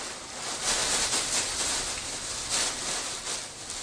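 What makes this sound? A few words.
rainstorm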